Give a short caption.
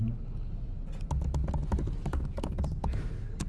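Typing on a computer keyboard.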